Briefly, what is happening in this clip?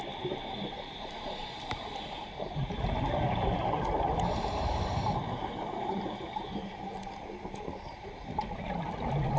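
Scuba breathing heard underwater through the camera housing: a steady watery wash, with a gurgling rush of exhaled bubbles swelling up several times and about three brief regulator hisses.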